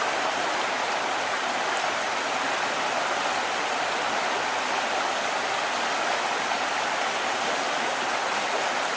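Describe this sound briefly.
Steady rush of water along the hull of a moving boat, an even hiss that does not change.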